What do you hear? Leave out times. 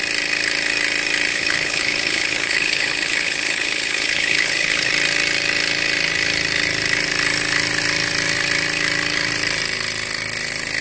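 Miniature Stirling engine running steadily on a small flame, its piston and flywheel making a fast, even mechanical clatter as it drives a small generator.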